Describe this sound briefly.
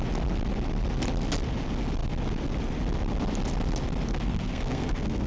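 Loud, steady wind rumble on the microphone of a boat under way, mixed with the boat's engine and the rush of water.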